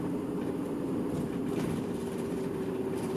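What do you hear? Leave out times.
Interior running noise of an Isuzu Erga Mio city bus under way: the diesel engine and drivetrain hum, with a whine that shifts in pitch as the bus changes speed.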